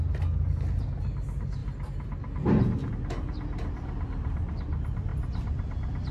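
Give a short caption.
Deutz-Fahr 6135 tractor's diesel engine idling with a steady low hum.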